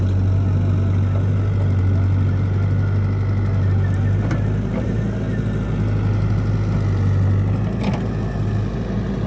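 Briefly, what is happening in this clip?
JCB backhoe loader's diesel engine running steadily with a low, even hum.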